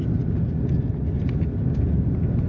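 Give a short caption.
Steady low rumble of an Airbus A330-200's engines and rushing air, heard inside the cabin as the airliner climbs out after takeoff.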